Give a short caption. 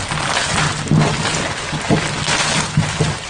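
Hands squeezing and kneading a big mass of floam mixed with slime, the foam beads giving a dense, irregular stream of crunchy crackles and pops.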